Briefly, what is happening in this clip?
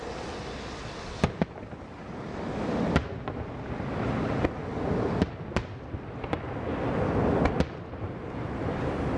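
Aerial firework shells bursting one after another.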